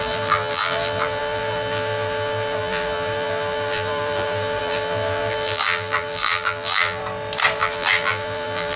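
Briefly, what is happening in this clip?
Kitchen knife slicing spring onions on a wooden cutting board.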